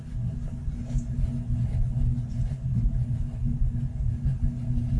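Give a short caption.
Low-powered ceiling bathroom exhaust fan running, a steady low rumble with a faint hum, as it draws air through a homemade flow-meter box held over its grille.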